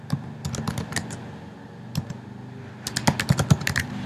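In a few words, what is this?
computer keyboard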